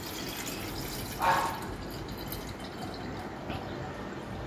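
Cold water poured from a jug in a thin stream into the narrow neck of a stainless steel water bottle, filling it. There is a brief louder splash about one and a half seconds in.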